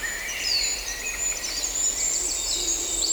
Soundscapes > Nature
5am Dawn Chorus in the Forest (Bedgebury Forest)
📍 Bedgebury Pinetum & Forest, England 12.05.2025 5am Recorded using a pair of DPA 4060s on Zoom F6
birdsong, dawn-chorus, field-recording, long, morning, nature, spring